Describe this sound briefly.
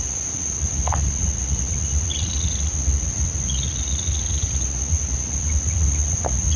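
Outdoor ambience: insects droning steadily at a high pitch over a low wind rumble, with a few short bird chirps and scattered sharp clicks.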